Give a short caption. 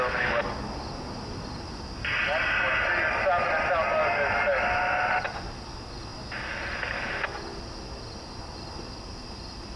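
Railroad radio chatter heard over a scanner.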